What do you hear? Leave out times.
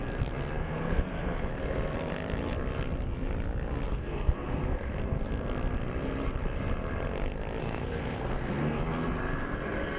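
Several single-cylinder supermoto motorcycle engines racing past, revving up and down through the gears, several pitches overlapping and rising and falling.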